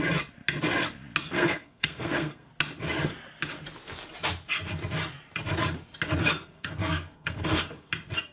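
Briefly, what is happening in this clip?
Hand file scraping across the steel bit of a Kelly Perfect single-bit axe head held in a bench vise, sharpening the edge.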